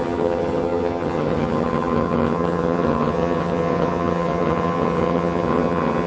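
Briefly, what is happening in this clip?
Royal Enfield Continental GT 650's parallel-twin engine running at road speed.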